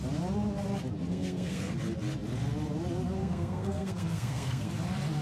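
Demolition derby mini cars' engines revving, several at once, loud and continuous, their pitch rising and falling again and again.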